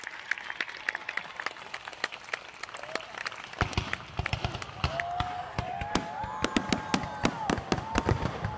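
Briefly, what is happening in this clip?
Audience applauding with scattered whoops and cheers.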